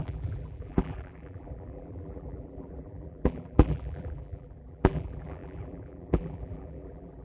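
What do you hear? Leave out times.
Aerial firework shells bursting.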